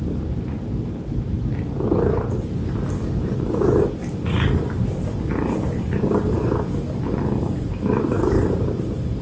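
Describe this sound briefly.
Domestic tabby cat purring steadily.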